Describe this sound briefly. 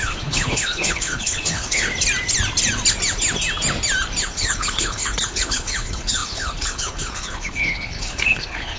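Squirrel chattering: scattered high chirps with a few sharp clicks.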